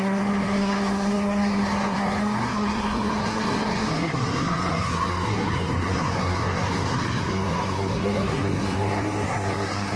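Engines of Alvis CVR(T) tracked armoured vehicles running at speed across a dirt arena, a loud steady drone whose pitch shifts slightly about three and a half seconds in.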